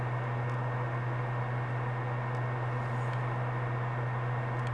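Steady mechanical hum and hiss with a strong low drone, unchanging throughout, and a few faint ticks.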